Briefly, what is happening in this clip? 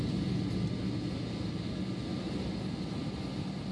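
Steady low drone of an Airbus A320's jet engines heard from inside the cabin as the airliner taxis.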